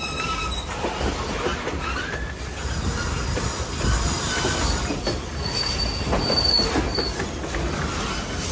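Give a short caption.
Freight train of boxcars rolling past close by: a steady rumble and clatter of steel wheels on the rails, with brief high wheel squeals now and then.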